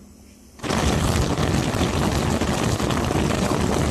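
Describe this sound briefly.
A few small clicks of handling.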